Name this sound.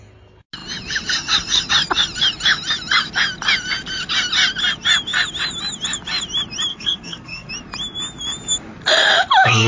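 cat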